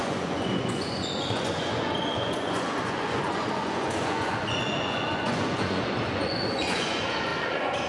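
Floorball game play in a sports hall: many short high squeaks and sharp knocks over a steady din of voices, echoing in the hall.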